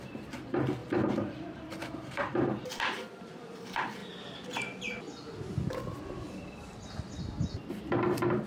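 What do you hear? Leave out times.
Kitchen knife cutting raw beetroot on a wooden chopping board: irregular knocks of the blade hitting the board, in quick clusters with short pauses between.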